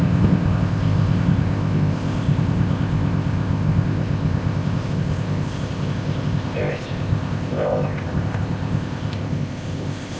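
Steady low hum and rumble of a glass scenic elevator car in motion, with faint voices briefly audible near the end.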